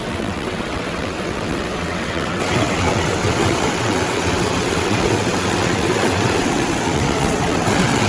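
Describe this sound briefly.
Steady rushing of a tall waterfall, Catarata del Toro, plunging into its pool.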